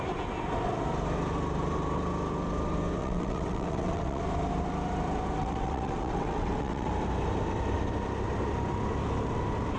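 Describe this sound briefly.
Go-kart's 270 cc four-stroke single-cylinder engine running under throttle, with wind noise.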